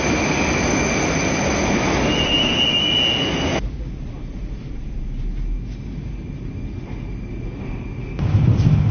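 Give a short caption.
Moscow metro train arriving and running along the platform.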